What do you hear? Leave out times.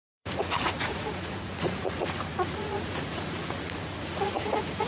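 Silkie chickens clucking softly in short, scattered clucks while foraging, with a couple of brief rustling noises. The sound is cut out for the first moment.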